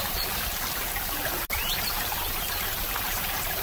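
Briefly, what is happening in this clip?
Steady trickling, rushing noise like running water.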